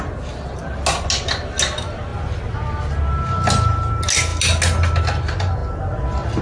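Scattered metallic clicks and knocks as parts are handled and fitted at an industrial sewing machine's under-table motor, the loudest pair about four seconds in, over a low steady hum.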